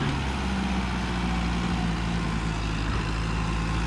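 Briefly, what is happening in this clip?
Sonalika DI-750 III tractor's diesel engine running hard under load with a steady, deep drone, hauling a sand-loaded trolley out of soft sand.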